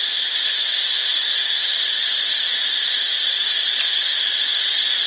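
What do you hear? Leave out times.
Steady high-pitched insect chorus that does not change in level.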